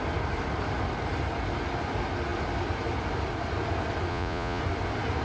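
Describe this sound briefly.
Roller coaster car climbing the lift hill, a steady mechanical rattle of the lift running under the car.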